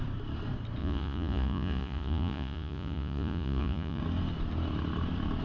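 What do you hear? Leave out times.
ATV engine running steadily at riding speed, heard from the rider's own quad, with wind rumble on the microphone.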